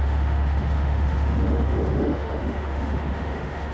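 Concrete mixer truck running: a loud, steady, heavy rumble.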